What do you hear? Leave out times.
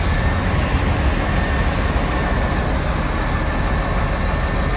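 The truck's Cummins ISC inline-six diesel running steadily to power the Prentice hydraulic grapple boom as it swings and lifts, with a faint steady whine over the low rumble.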